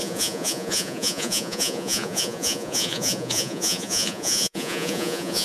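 The wheels of a toy Thomas the Tank Engine train and its magnet-coupled carriages rolling across a play mat as they are pushed by hand: an even, rapid scratchy clicking, about five ticks a second.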